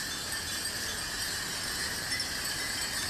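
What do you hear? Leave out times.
Many small glass wind chimes (furin) tinkling together, a continuous scatter of light high rings.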